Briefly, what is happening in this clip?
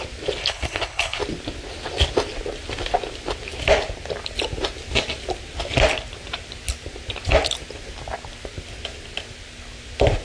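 Close-miked crunching and chewing of a large salad of crisp lettuce and crunchy toppings, eaten mouthful after mouthful. Several sharp clicks stand out.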